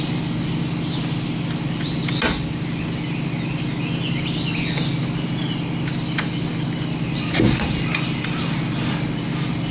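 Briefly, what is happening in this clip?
Light clicks and knocks of a bolt and nut being worked together by hand in a wooden workbench frame.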